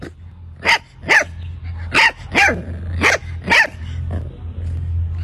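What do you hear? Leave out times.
Puppy yapping in short, high barks.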